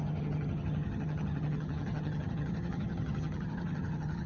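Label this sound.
engine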